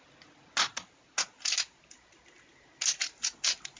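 3x3 speedcube being turned fast: sharp plastic clacks of its layers snapping round, in short quick clusters with brief pauses between.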